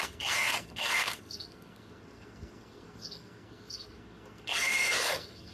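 Master Force Boost cordless hammer drill with a 1 1/4-inch Speedbor spade bit, on high speed, whining in short half-second bursts as the trigger is pulled: three quick ones in the first second and a half, another about five seconds in. Each whine rises and drops as the bit stalls in the wood. The drill can't turn this bit at speed two and keeps cutting out.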